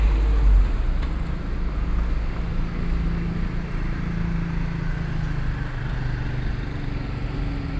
中山區成功里, Taipei City - walking on the Road
walking on the Road, Traffic Sound
Binaural recordings
Zoom H4n+ Soundman OKM II
Taipei City, Taiwan, 16 February 2014